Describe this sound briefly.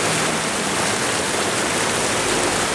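River water rushing and splashing steadily over rocks at a small cascade.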